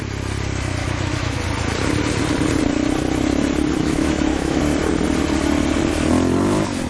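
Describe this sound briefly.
Yamaha Warrior 350 ATV's single-cylinder four-stroke engine under hard riding, its pitch rising and falling as the throttle is worked on and off, with brief dips when it backs off.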